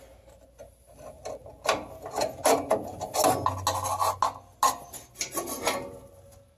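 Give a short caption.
Irregular scraping, rubbing and clicking of metal on metal as a new 120-volt igniter cartridge is worked into its metal sleeve in a pellet stove.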